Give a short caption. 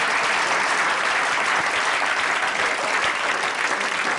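Studio audience applauding steadily, a dense even clatter of many hands clapping.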